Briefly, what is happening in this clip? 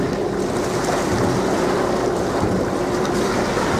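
Wind buffeting the microphone over churning water, with a steady low engine hum from the ship and its tugs underneath.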